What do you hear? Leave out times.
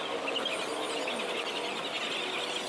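Many small birds chirping and squeaking in the trees, a steady stream of short high calls over a constant background hiss.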